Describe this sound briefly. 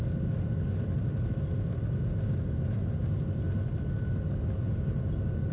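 Boeing 737-800's CFM56 jet engines at takeoff power, heard inside the cabin over the wing.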